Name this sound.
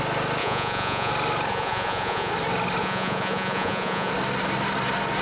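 tractor engine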